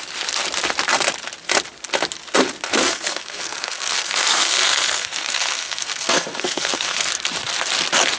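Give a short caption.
Black plastic sheeting around a flexible duct crinkling and rustling as hands press and wrap it, with duct tape being pulled off the roll and pressed down over it. The crackling comes in uneven surges.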